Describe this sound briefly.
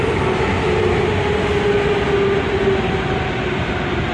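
Running noise inside a Toyo Rapid Railway 2000 series electric train car: steady rumble of wheels on rails with a motor whine slowly falling in pitch as the train slows on its approach to a station.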